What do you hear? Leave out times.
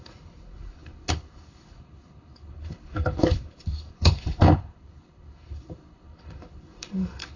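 Irregular clicks, taps and light rustling from hand thread tracing (tailor's tacks) through jacket fabric under a paper pattern, with tailor's shears and pattern weights handled on the cutting table.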